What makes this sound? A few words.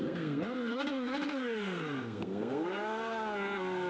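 car engine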